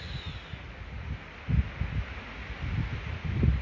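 Wind buffeting a phone microphone: an uneven low rumble that swells and fades in gusts. A faint, short, high falling note sounds just after the start.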